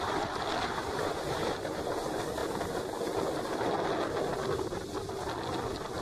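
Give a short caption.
Small boat under way, with water rushing and splashing along the hull and wind buffeting the microphone in a steady, even noise.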